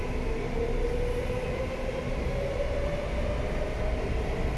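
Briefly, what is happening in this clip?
CAF 5000-series metro car pulling out of a station: the traction motor whine climbs steadily in pitch as the train gathers speed, over a growing rumble of the wheels on the rails.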